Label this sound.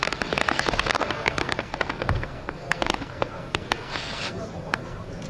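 fireworks rockets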